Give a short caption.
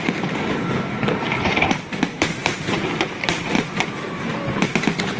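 Aerial fireworks display.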